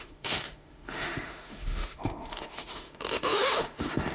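Fabric zippered pouch being handled and pressed open: brief rustles and scrapes of the cloth and a few light knocks, with the longest, loudest rustle a little after three seconds in.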